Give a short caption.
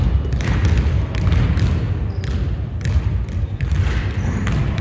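Basketball game sounds: irregular knocks and thuds of a basketball bouncing on the court over a steady low rumble.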